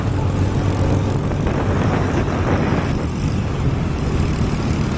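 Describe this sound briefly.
Honda Beat scooter's small single-cylinder engine running steadily through a ride.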